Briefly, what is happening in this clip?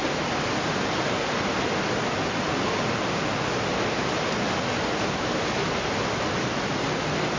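Steady noise of a fish-processing line's machinery and running water, with no separate clanks or knocks, and a faint steady high whine over it.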